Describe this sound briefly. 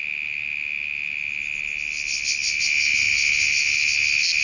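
Cicadas singing in chorus.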